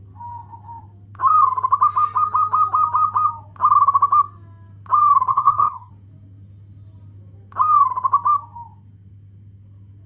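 Zebra dove (perkutut) singing. A long phrase of rapid staccato coos begins about a second in, and three shorter cooing phrases follow, with a faint short call just before them. A steady low hum runs underneath.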